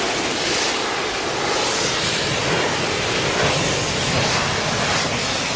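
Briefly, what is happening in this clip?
Pressure-washer wand spraying a high-pressure water rinse onto a truck trailer's rear doors.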